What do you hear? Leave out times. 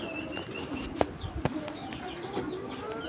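Pigeons cooing steadily in the background, with short high bird chirps.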